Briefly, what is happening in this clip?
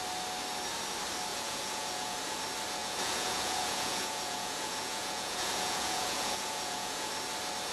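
Steady rushing air with a steady whine from a truck-cab paint booth, where robot spray painters work and the booth's ventilation runs. The level steps slightly up and down a few times.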